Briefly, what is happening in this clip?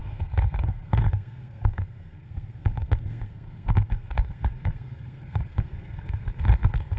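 Yamaha DragStar 650 V-twin engine running while the motorcycle is ridden.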